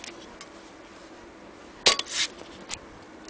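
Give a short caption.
Singer Featherweight 221 sewing machine running in two bursts of stitching.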